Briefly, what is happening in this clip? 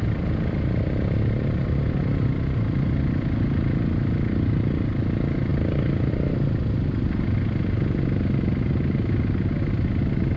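Off-road 4x4's engine idling steadily while the vehicle stands still.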